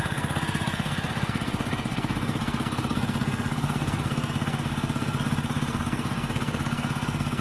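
A Hero motorcycle's single-cylinder four-stroke engine idling steadily with an even, fast putter.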